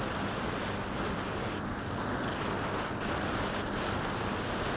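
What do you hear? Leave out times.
Bixler 2 model plane's Turnigy D2826 1400kv brushless motor spinning an 8x5 propeller in steady flight, a constant hum over rushing wind on the onboard camera's microphone.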